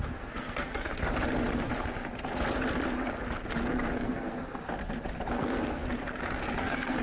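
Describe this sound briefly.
Mountain bike descending a rough dirt singletrack: tyres running over dirt and rocks with frequent knocks and rattles from the bike over bumps, and a steady low buzz underneath.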